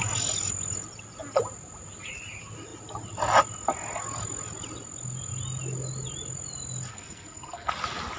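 Outdoor pond-side ambience: a steady, high-pitched, cricket-like insect drone, with a few faint bird chirps about halfway through and a few soft clicks.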